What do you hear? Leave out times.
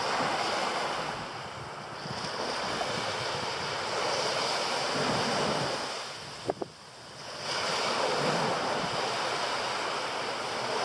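Small sea waves breaking and washing up a sandy beach.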